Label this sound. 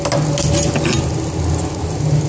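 hand tools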